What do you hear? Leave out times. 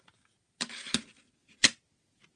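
Handling a plastic CD jewel case and its paper booklet: scattered sharp plastic clicks and spells of rustling.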